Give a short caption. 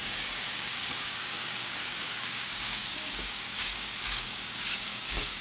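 Browned sausage and onion frying in a stainless steel skillet as shredded cabbage is tipped in, a steady sizzling hiss.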